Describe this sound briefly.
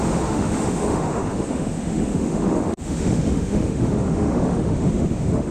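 Small sea waves breaking and washing up a sandy shore, with strong wind buffeting the microphone.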